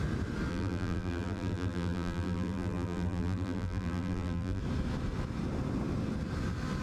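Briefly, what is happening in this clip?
Yamaha MT-03 motorcycle engine pulling at highway speed under heavy wind rush on the helmet microphone. The engine note holds steady.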